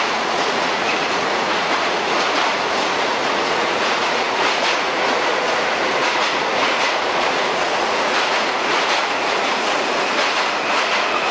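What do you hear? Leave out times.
New York City Subway R44 train running through a station: a loud, steady noise of steel wheels on rail, with scattered clicks over rail joints and a faint high wheel squeal at times.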